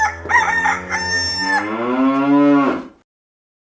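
A rooster crowing, then a long low moo from a cow whose pitch rises and falls. The sound stops suddenly about three seconds in.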